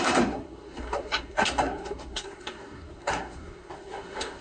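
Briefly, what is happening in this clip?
Hands-on plumbing work.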